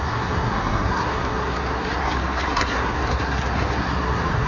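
Small splashes and swishing of water as a gutted trout is rinsed by hand in the river, over the steady rush of the flowing current.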